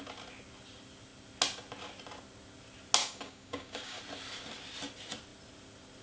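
Hands sorting through small cut cardstock pieces: three sharp taps or clicks, the first right at the start and then about a second and a half apart, followed by soft paper rustling and light ticks, over a faint steady room hum.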